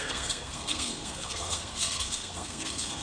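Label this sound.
knife sharpening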